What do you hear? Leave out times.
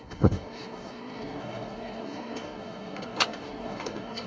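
Light clicks and handling noises of hands working cables and a plastic cable drag chain.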